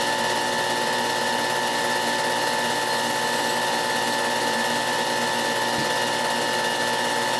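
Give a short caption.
Film projector running: a steady mechanical whir with a constant high hum and a faint, even clatter, unchanging throughout.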